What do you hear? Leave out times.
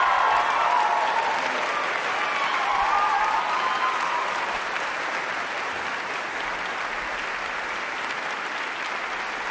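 Concert audience applauding.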